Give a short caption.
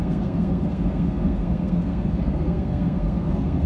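Airbus A320 cabin noise while taxiing: a steady engine drone with a constant low hum and rumble, unchanging throughout.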